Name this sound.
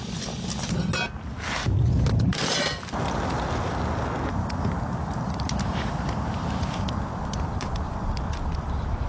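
campfire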